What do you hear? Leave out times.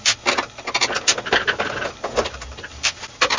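Screwdriver backing screws out of the plastic underside of a Roland ED PC-300 MIDI keyboard.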